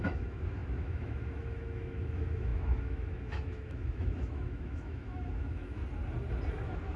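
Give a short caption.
Electric train running, heard from inside its front deck.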